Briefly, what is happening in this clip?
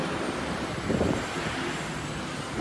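Diesel engine of a boom crane truck running steadily with a low rumble.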